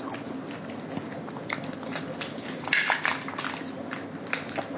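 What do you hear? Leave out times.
Eating sounds: forks clicking and scraping on plates as soft cream pastries are cut, and chewing of the bites, many short irregular clicks. A steady low hum runs underneath.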